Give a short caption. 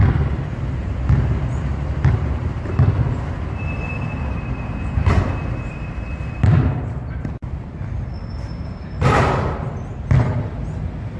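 Basketball bouncing on an outdoor court and striking the rim and backboard during shooting: single sharp thuds and bangs at uneven intervals, over a steady low rumble.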